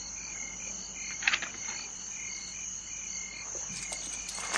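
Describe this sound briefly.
A night-time chorus of chirping insects, with a steady high hiss and a regular pulsed chirp.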